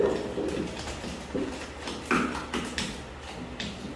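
Wooden spoon stirring thick cookie dough in a ceramic mixing bowl: irregular scrapes and knocks of the spoon against the bowl, with two louder knocks, one just after the start and one a little past halfway.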